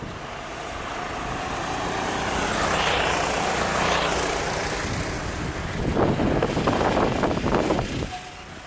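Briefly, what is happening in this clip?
Sodi RT8 rental go-kart engine driving past.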